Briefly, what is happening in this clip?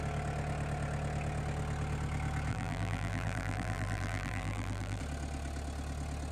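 Yanmar FX32D compact tractor's four-cylinder diesel engine idling steadily.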